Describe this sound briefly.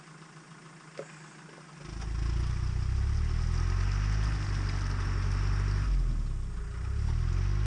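Land Rover Discovery's engine labouring through deep mud.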